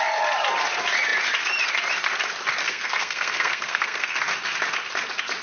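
Audience applauding, with a few cheers over it at first, dying down near the end.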